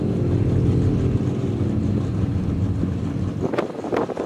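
Off-road racing truck's engine running hard at high revs with a steady pitch, then fading out near the end, with two short sharp cracks as it fades.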